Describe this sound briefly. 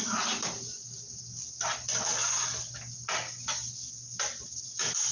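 Silicone spatula stirring and scraping in a frying pan of bacon, onion and bell pepper, with irregular knocks and scrapes against the pan over a steady sizzling hiss.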